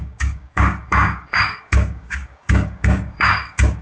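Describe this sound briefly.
Stone pestle pounding bird's-eye chilies and garlic in a granite mortar.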